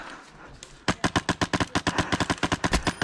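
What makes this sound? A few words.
airsoft gun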